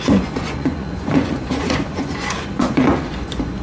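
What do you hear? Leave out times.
Adidas Terrex Folgian Hiker shoes being handled and set down on a slatted wooden board: irregular knocks of the rubber soles against the wood, with rubbing of fabric and laces.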